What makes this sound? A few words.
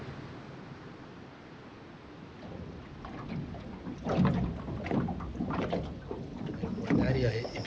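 thunder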